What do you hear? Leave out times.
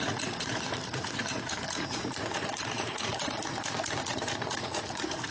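Wire balloon whisk beating thick strained-yogurt mixture in a glass bowl.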